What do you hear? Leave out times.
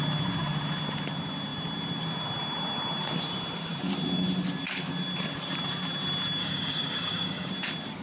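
Traxxas Summit RC crawler's electric motor and gears whining at low speed as it crawls over wooden planks, the low drone swelling and easing with the throttle over a steady high whine. A few sharp knocks of the tyres and chassis on the boards.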